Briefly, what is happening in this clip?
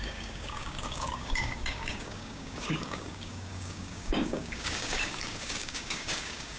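Clinks and knocks of plates, cutlery and glasses on a table.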